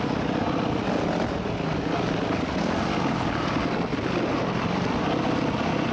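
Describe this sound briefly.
Dirt bike engine running hard along a trail, its revs rising and falling again and again with the throttle and gear changes.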